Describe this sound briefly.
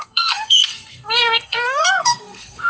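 Indian ringneck parakeets calling.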